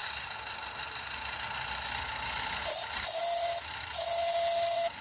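Cab-mounted DJB Engineering manual steam whistle on a Roundhouse Katie live-steam locomotive, blown in four short blasts from about two and a half seconds in. The first is brief and mostly hiss. The others each sound one steady note over loud steam hiss, the longest lasting about a second. Underneath runs the steady hiss of the locomotive running in steam on its stand.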